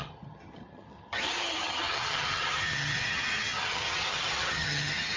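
Handheld angle grinder switched on about a second in and grinding stainless steel plate, a loud steady whir whose pitch dips and recovers as the disc is pressed into the metal.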